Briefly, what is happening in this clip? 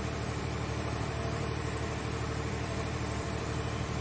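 Steady drone of the portable car-shell baler's hydraulic power unit running as its grab arm swings a wrecked car into the compression chamber.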